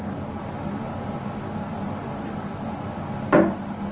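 A cricket chirping in a steady, fast, high-pitched pulse in the background. Near the end comes one short light clack, as the turntable's clear plastic dust cover is closed.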